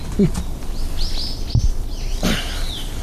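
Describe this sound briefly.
Small birds chirping repeatedly in short high arched notes.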